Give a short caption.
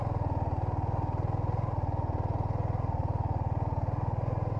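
Yamaha Sniper 155 motorcycle's single-cylinder engine running steadily as it rides a dirt trail, its note wavering gently up and down with the throttle over a continuous low rumble.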